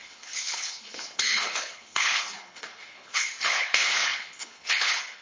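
Razor kick scooter ridden and tricked on a concrete floor: repeated bursts of wheels rolling and scraping with metal clattering, and two sharp knocks about two and four seconds in.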